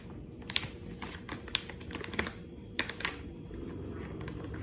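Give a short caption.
Close handling noise.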